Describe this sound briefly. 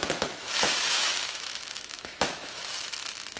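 Fireworks display: aerial shells and crackling stars going off in quick succession.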